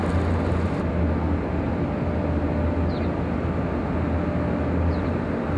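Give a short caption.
Street ambience with traffic.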